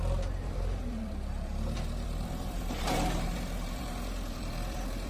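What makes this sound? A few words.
backhoe loader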